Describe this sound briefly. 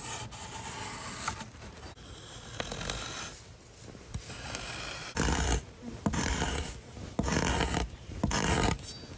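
Rustling and scraping in brush and leaf litter.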